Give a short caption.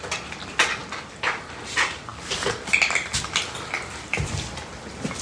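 Irregular light clicks, taps and rustling of cat food bowls and dry cat food, with a few sharper knocks.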